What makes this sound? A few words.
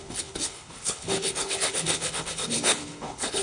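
nail file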